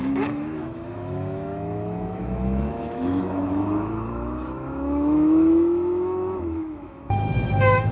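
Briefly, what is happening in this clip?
Supercar engines accelerating hard one after another, each rising in pitch through several upshifts, starting with a Lamborghini Murciélago's V12. Near the two-thirds mark the sound changes abruptly to another car pulling away, with a short run of stepped beeping tones over it.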